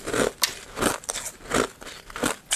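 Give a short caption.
Thin shells of clear ice bitten and crunched close to the microphone: a dense, uneven run of sharp cracks and crackles with chewing.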